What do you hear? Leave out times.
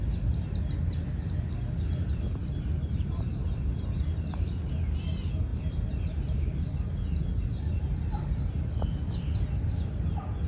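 Outdoor dusk ambience: insects keep up a fast, pulsing high-pitched trill throughout over a steady low rumble, with a few faint bird calls scattered through.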